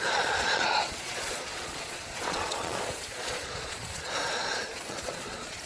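A rider breathing hard, with a noisy exhale about every two seconds.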